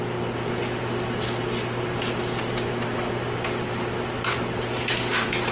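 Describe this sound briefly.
Typing on a laptop keyboard: scattered key taps and clicks.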